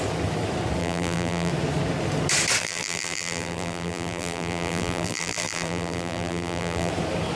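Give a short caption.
Brownie batter being scraped from a bowl into a cake tin with a spatula.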